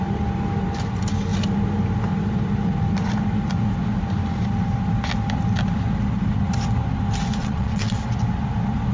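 A steady low hum with a faint held tone above it. Short crackles and clicks of a person eating a burger and fries come every second or so.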